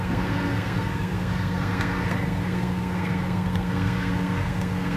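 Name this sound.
hum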